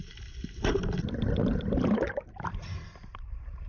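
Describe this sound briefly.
Water gurgling and sloshing around an action camera underwater, with a constant low rumble and frequent sharp clicks and knocks.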